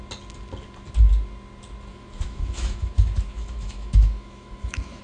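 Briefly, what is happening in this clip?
Scattered clicks of a computer keyboard and mouse.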